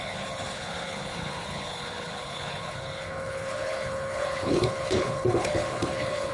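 A steady machine hum with a constant whine, joined about four and a half seconds in by a few short, sharp knocks or clicks.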